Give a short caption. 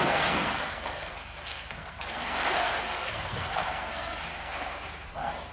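A swimmer splashing through the water of a swimming pool.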